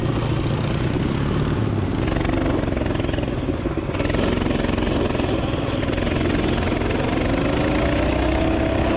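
Mini bike engine running while being ridden, its pitch rising gradually over the last few seconds as it picks up speed.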